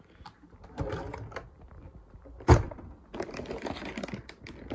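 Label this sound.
kitchen drawer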